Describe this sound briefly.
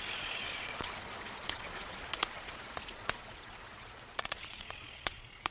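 A fast shallow river rushing over rocks in a steady wash.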